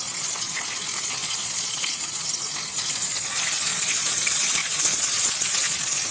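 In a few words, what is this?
deep frying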